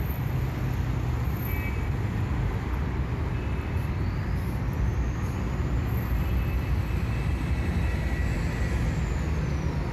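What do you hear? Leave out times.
Steady road traffic on a busy city street.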